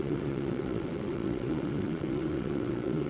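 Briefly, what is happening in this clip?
Boeing 737 airliner's jet engines and airflow during takeoff.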